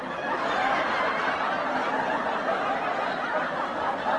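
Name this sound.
crowd laughter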